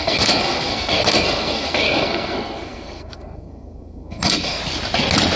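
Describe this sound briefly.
Rifle fire from several shooters, sharp shots echoing off the surroundings.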